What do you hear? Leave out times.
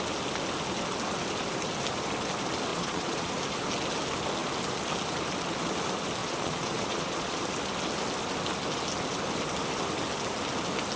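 Steady rain, an even hiss with the small ticks of single drops striking surfaces scattered through it.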